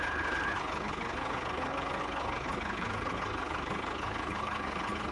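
Tractor-type diesel engine idling with a steady knocking beat. A brief high whistle sweeps up and holds for about a second near the start.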